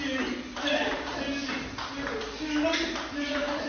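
Table tennis rally: the plastic ball is hit back and forth off rubber-faced paddles and bounces on the table, about six shots in four seconds, with players' voices over it.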